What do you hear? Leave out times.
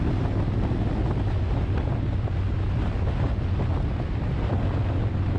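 Motorcycle engine running at a steady cruising speed, heavily mixed with wind buffeting on the microphone.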